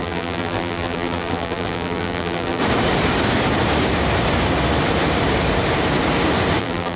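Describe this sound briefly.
Packing-line conveyors running with a steady mechanical noise, broken several times by short bursts of rattling and clattering.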